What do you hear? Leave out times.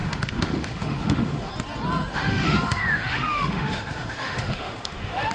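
Indistinct voices outdoors.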